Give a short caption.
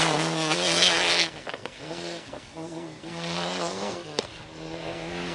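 Mitsubishi Lancer Evolution rally car's turbocharged four-cylinder engine revving hard, its pitch climbing and dropping again and again through the gear changes, with sharp cracks along the way.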